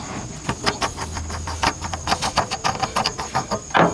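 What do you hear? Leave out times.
Cast metal filler cap on a Caterpillar D6B bulldozer's hydraulic tank being unscrewed and lifted off by hand: a run of small clicks and scrapes.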